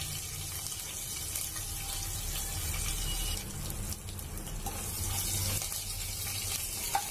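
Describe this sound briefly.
Curry leaves, chopped garlic and whole spices sizzling in hot oil in a pressure cooker as a tadka (tempering), stirred with a spoon. The sizzle is steady.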